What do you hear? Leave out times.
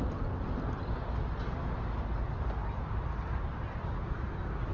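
Steady outdoor background noise: a continuous low rumble with an even hiss above it, and faint voices of people nearby.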